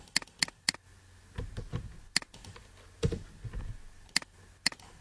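Separate clicks of a computer keyboard and mouse, about seven sharp clicks spaced irregularly, with a few dull low knocks among them.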